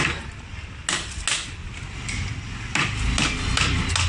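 Hand chisel cutting and chipping into the hard wood of a bantigue (Pemphis acidula) bonsai trunk: about six short, sharp cracks at irregular intervals.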